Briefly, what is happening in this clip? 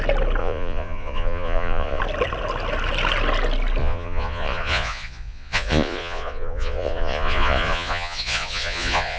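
Water splashing and sloshing hard alongside a sportfishing boat, with a hooked blue marlin on the leader.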